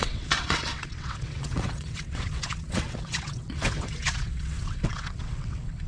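Irregular clicks, knocks and light rustles of fishing tackle being handled, a pole rod, landing net and bait bowls, over a steady low hum.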